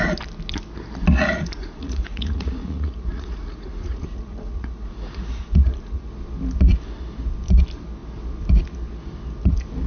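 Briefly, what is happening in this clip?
Close-up chewing and biting of mac and cheese: irregular soft mouth sounds and small clicks.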